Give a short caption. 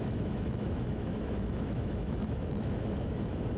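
Cabin noise inside an E5 series Shinkansen car running at speed: a steady, loud rumble of wheels, track and passing air, heaviest in the low end.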